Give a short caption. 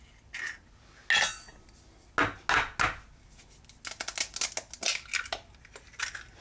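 Raw eggs being cracked into small ceramic ramekins.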